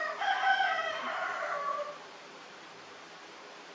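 A rooster crowing once, a single loud call of about two seconds that slides down in pitch at the end.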